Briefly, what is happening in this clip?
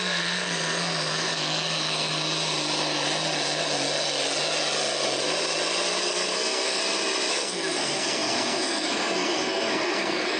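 Hot farm class Case IH pulling tractor's diesel engine running hard under load as it drags a weight-transfer sled.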